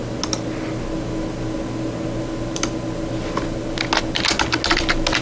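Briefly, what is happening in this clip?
Computer keyboard being typed on, faintly.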